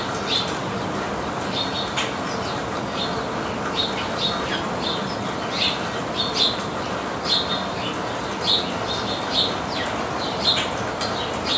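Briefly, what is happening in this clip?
Birds chirping in the rain.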